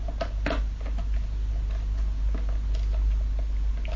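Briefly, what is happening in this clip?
Scattered small clicks and taps of hard plastic RC car chassis parts being handled and fitted.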